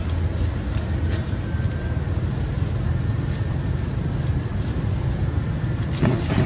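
Steady low rumbling outdoor background noise, with a brief louder sound near the end.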